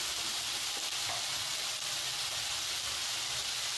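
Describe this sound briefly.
Chopped vegetables frying in hot oil in an aluminium kadai: a steady sizzle with a few faint pops.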